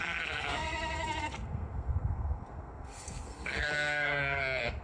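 Dorper sheep bleating twice: a quavering bleat that trails off about one and a half seconds in, then a second, steadier bleat about four seconds in that lasts about a second.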